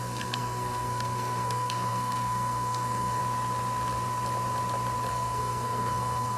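Nespresso Vertuo capsule machine brewing: a steady motor whine and hum as it spins the capsule, with coffee streaming into a glass.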